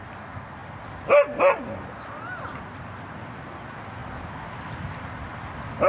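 Dog barking: two short barks in quick succession about one and a half seconds in and a single bark near the end, with a faint brief whine in between.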